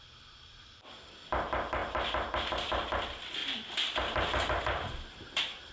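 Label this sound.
banging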